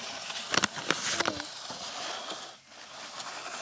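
Sharp knocks and scraping of plastic on gritty ground in the first second and a half, then a steady scraping hiss.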